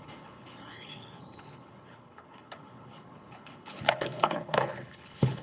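Metal oil drain plug being spun out of the oil pan by gloved fingers: a short squeak, then a quick run of sharp clicks and taps and one low thump as the plug comes free.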